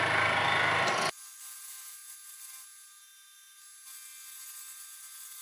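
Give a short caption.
Milling machine side-milling the cast-iron edge of a lathe cross slide with a half-inch four-flute carbide end mill.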